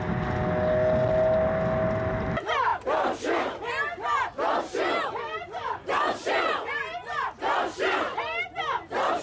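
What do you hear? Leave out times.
Road and engine noise heard from inside a moving car.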